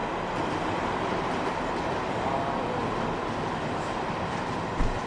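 Steady mechanical noise with a faint hum in it, and a single sharp thump about five seconds in.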